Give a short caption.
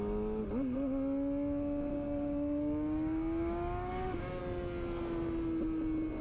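Kawasaki Ninja sportbike engine under way, its revs rising and falling through gear changes over wind rush.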